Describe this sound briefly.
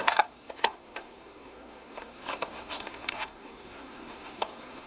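Scattered small clicks, knocks and rustles of gear being handled: backpacks set down on gravel and a camera trap's plastic case opened and worked by hand.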